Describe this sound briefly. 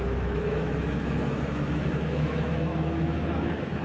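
City bus driving, with engine and drivetrain hum and road rumble heard from on board and a few steady tones drifting slightly in pitch.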